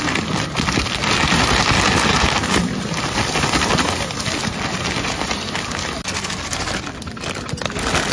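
Clear plastic food bag crinkling and rustling as hands squeeze and shake the sauced food inside it, loudest about one to two and a half seconds in.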